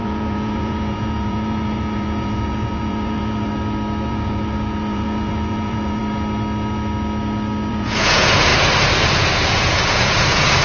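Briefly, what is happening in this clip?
Cat 259D3 compact track loader's diesel engine and hydraulics running at a steady speed, heard from inside the cab as an even hum with a rumble beneath.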